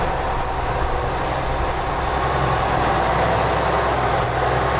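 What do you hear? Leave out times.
Diesel engine of a John Deere cable skidder running as the machine works.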